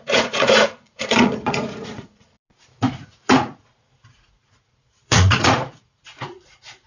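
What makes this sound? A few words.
woodworking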